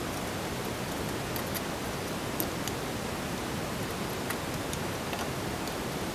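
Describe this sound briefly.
Steady low hiss with a few faint, scattered light clicks, like small objects being handled at a workbench.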